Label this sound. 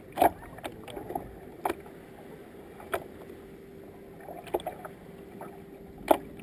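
kayak paddle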